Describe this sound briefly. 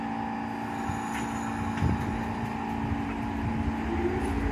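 New York City subway trains: a steady electrical hum.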